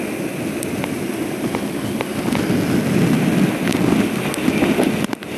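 Wind buffeting the microphone as a steady low rumble, with scattered small clicks and a brief dip in level near the end.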